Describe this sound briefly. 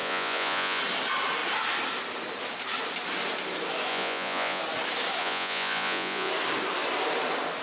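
Steady hissing shop noise with a few short knocks of tools on the hood hinge.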